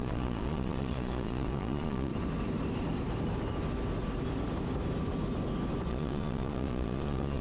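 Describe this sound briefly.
Robinson R44 Raven I helicopter heard from inside the cockpit: its main rotor and Lycoming six-cylinder piston engine running as a steady loud drone, with a thin steady whine riding on top.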